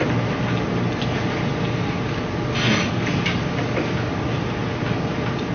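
Classroom room tone: a steady low hum with scattered faint clicks of laptop keys and mouse buttons, and a brief rustle about two and a half seconds in.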